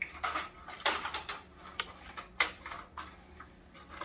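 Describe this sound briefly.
Refrigerator freezer fan-and-damper cover panel being handled, turned over and set down on a table: scattered clicks, knocks and rattles of plastic and panel.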